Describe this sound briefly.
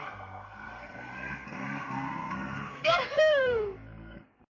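Vespa scooter engine running and revving, growing louder as the scooter is lifted into a wheelie.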